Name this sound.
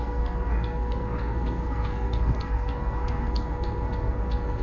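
ticking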